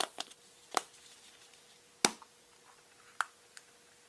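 Hard plastic surprise egg handled and snapped open: a few quick rattling clicks at first, a single sharp snap a little over two seconds in, then two lighter clicks.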